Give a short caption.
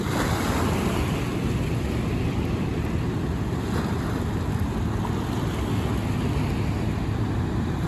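Floodwater rushing through spillway gates and across a submerged road, a steady rushing of water with a few brief louder surges. Wind buffets the microphone underneath.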